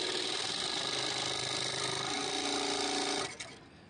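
Jack W4D flatbed interlock (flatlock) industrial sewing machine stitching a test seam with its newly fitted needle bar, running fast with a rapid, even stitching rhythm and a steady high whine. It stops about three and a half seconds in.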